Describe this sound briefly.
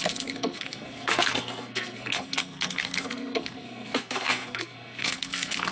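Motor-driven crank can crusher running: a steady motor hum that pulses in a regular cycle as the ram shuttles back and forth, with rattling metal clanks and the crunch of an aluminium drink can being crushed in the steel trough.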